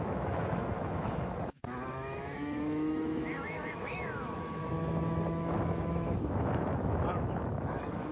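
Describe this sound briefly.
Moped's small engine running steadily under way, its note shifting a little with the throttle, over wind rushing across a phone microphone. The sound cuts out briefly several times.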